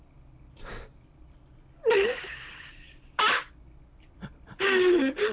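A man's breathy vocal noises: a long loud exhale with some voice in it about two seconds in and a short sharp huff a second later, then a few mumbled words near the end.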